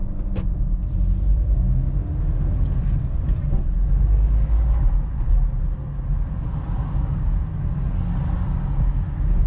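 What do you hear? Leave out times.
Car engine and tyre road noise heard from inside the cabin.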